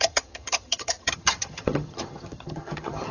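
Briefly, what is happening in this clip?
Scattered light clicks and crackles of hands handling a small plastic timer unit, peeling the backing off its adhesive tape and pressing it into place.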